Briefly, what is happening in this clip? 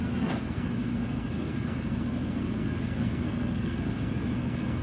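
Intercity passenger train running steadily along the line, heard from inside its rear end.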